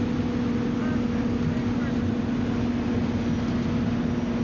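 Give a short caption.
A boat engine running steadily with an even low hum, over the rush of wind and water.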